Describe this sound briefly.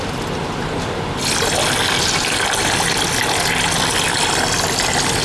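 Water from a small circulation pump splashing and bubbling into a plastic tank, over a steady low hum.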